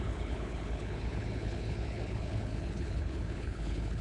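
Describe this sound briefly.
An engine idling steadily, a continuous low rumble.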